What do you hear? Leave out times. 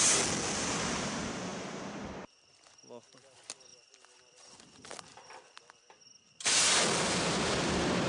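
Two Grad rocket launches.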